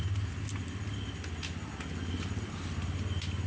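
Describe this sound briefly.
A steady low engine-like rumble, with a few sharp clicks over it.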